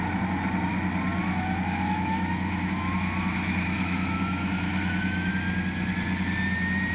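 Electric motor of a Mikado Logo 800 model helicopter spooling up the rotor before takeoff: a whine rising slowly and steadily in pitch, over a steady low hum.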